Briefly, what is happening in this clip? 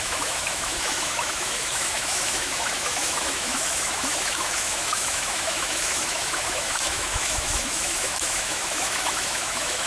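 Shallow stream running over rocks, a steady, even rush of water, with a few faint clicks.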